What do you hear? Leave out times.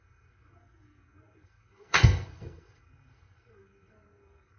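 A golf club striking a ball.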